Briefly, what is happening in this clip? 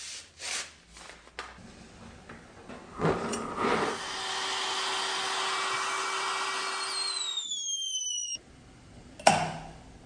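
Metal parts being handled and scraped on a wooden workbench.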